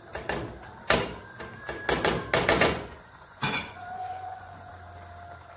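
Black plastic spoon scraping and knocking against a non-stick pan of simmering rice during stirring, a run of irregular clacks and scrapes, then a single sharp clack about three and a half seconds in as the spoon is laid down on a plate.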